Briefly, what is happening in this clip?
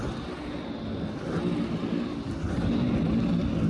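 Inline skate wheels rolling steadily over asphalt, with wind buffeting the phone's microphone.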